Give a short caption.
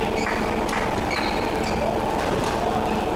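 Badminton doubles rally: racquets strike the shuttlecock with several sharp, irregular cracks.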